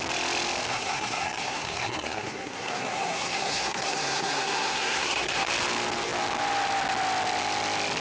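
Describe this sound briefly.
Twin-cylinder motorcycle engine running on the road, its revs rising and falling through the bends.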